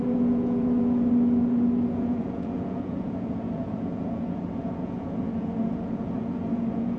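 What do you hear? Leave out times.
Krone BiG X 630 self-propelled forage harvester chopping maize, heard from inside the cab: a steady machine drone with several humming tones.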